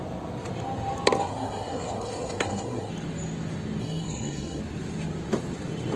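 A steady low, engine-like rumble in the background, broken by a few sharp clicks: about a second in, again near two and a half seconds, and once more past the halfway point.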